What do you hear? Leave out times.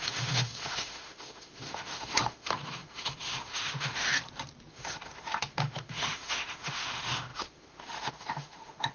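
Rustling and rubbing of a fabric tool pouch as plastic-insulated interchangeable screwdriver blades are slid into its slots, with many small clicks and knocks of the blades throughout.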